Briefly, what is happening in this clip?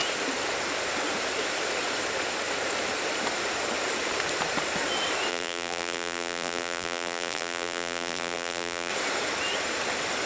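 Shallow river water rushing steadily over a stony riffle.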